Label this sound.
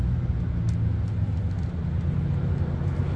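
vehicle engine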